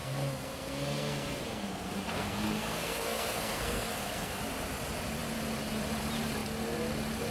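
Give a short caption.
Porsche Carrera GT's 5.7-litre V10 idling steadily.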